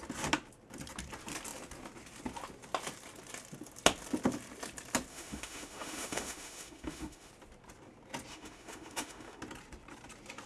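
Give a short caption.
Plastic shrink wrap crinkling and tearing as it is pulled off a cardboard box.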